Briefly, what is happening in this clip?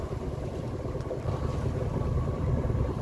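Wind buffeting the microphone aboard a sailboat under way, a gusty low rumble with some water noise underneath.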